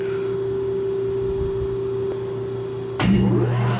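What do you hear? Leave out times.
Kearney & Trecker horizontal milling machine running with a steady hum while the arbor stands still.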